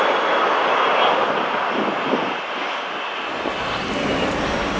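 Jet aircraft noise: a steady rushing roar that slowly fades, joined by a lower rumble about three and a half seconds in.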